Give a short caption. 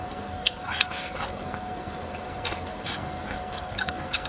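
Close-miked eating: chopsticks clicking and scraping against a ceramic bowl and mouthfuls of rice, greens and braised pork being chewed, with many short sharp clicks throughout.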